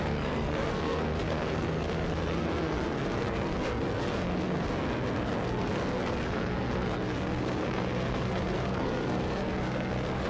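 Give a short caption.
Motorcycle engine running at a steady cruise, heard loud from on the bike, its pitch drifting slightly down and up a few times, with wind rushing over the microphone.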